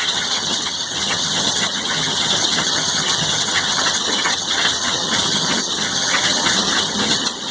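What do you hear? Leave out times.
Heavy rain falling steadily, a dense patter of drops striking hard surfaces and water splashing off a roof edge.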